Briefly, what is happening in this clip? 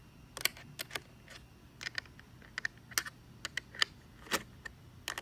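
Irregular sharp metallic clicks and taps from a small wrench working the bolts on a scabbard's mounting brackets as they are loosened, some coming in quick clusters.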